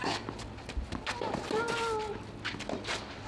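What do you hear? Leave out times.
Tennis rally on a clay court.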